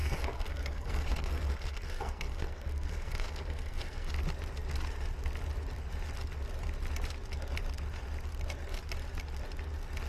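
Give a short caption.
Cyclocross bike being ridden: a steady low rumble of wind on the microphone with scattered small rattles and clicks from the bike.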